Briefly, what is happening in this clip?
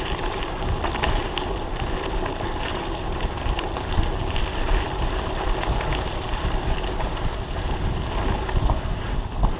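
Mountain bike riding fast over a rutted dirt track: wind rumbling on the microphone together with tyre and frame noise.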